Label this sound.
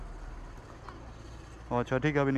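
speech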